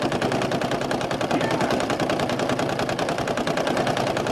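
Embroidery machine stitching an appliqué: a rapid, even clatter of needle strokes.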